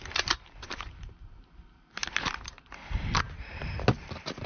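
Clicks and clatter of an AR-style airsoft rifle and its magazines being handled during a reload, in clusters with a short pause, and a louder knock about four seconds in.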